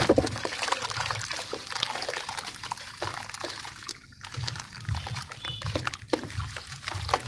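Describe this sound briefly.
Dry sand and cement lumps crumbled and crushed by hand, the gritty powder pattering and pouring into a tub of water with wet sloshing and splashing.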